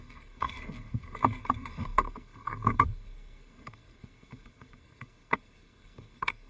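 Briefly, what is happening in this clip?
Knocks, taps and rustles of a person moving and handling fishing gear in a canoe.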